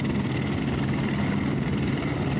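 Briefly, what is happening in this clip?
Helicopter running steadily as it lifts off from the pad and flies close by.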